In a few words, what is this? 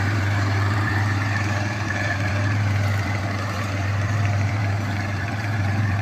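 combine harvester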